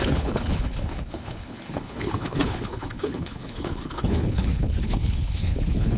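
Sardines being shovelled off a pickup truck's bed into plastic fish crates: a patter of small knocks and scrapes. About four seconds in, heavy wind on the microphone takes over as the loudest sound.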